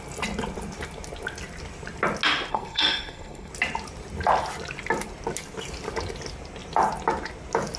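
Wooden spoon knocking and scraping against a metal cooking pot and a plate as tomato paste is scraped in and stirred through a simmering sauce. About ten sharp knocks, the loudest two to two and a half seconds in, with more near the end.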